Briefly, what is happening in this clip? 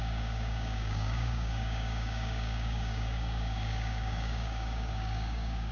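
Sany SY35U mini excavator's diesel engine running steadily as it digs a trench, the engine note swelling briefly a few times under the work.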